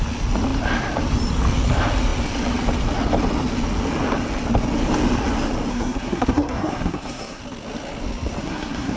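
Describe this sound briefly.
E-mountain bike rolling over a dirt trail: a steady rumble of tyres on the ground under a low hum, with scattered knocks and rattles from the bike over rough ground.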